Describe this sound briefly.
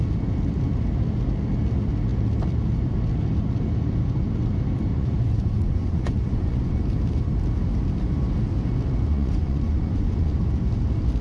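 Airliner cabin noise heard at a window seat: a loud, steady low rumble of the jet engines as the plane rolls along the taxiway, with no sudden changes.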